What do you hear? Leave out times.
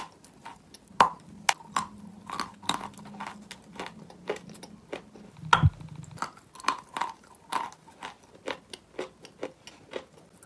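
Close-up chewing and crunching of a piece of chalk coated in clay paste.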